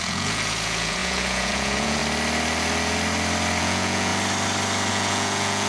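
Isuzu C190 four-cylinder diesel engine running out of a vehicle, its speed and pitch creeping slowly upward.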